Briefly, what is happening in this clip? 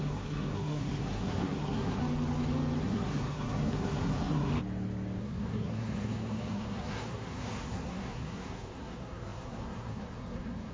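Engine of a rigid-hull inflatable boat running at speed over choppy sea, with the wash of waves.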